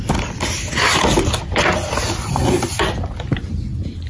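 Paper rustling as a picture-book page is turned and handled, with a few sharper crackles of the page.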